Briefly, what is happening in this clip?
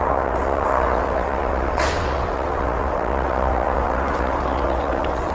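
Wind in bracken and long grass, a steady rushing.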